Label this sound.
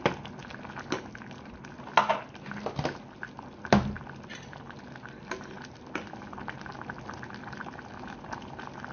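boiling pot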